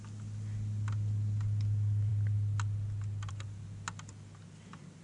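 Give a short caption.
Irregular small plastic clicks and clacks as a red fox noses and slides the plastic rods of an interactive dog treat puzzle.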